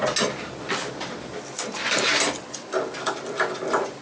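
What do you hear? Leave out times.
Grooming shears snipping the fur around a dog's feet: short sharp snips at uneven intervals.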